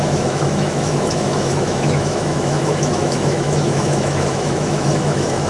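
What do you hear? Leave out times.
Aquarium sponge filter bubbling: a steady stream of air bubbles rising and breaking at the water surface, with a low steady hum underneath.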